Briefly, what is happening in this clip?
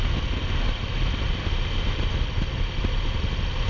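A 2008 Yamaha Roadliner's air-cooled V-twin engine running steadily at highway cruising speed, heard from the saddle together with the rush of the wind. The low rumble stays even throughout, with no gear changes or speed changes.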